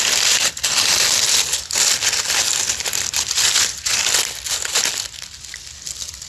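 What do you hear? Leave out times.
Dry fallen leaves and twigs rustling and crackling as a hand moves through the leaf litter around a mushroom.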